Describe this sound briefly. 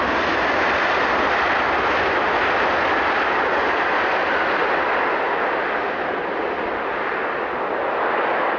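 Boeing 767-300 turbofan engines roaring loudly and steadily on the landing rollout.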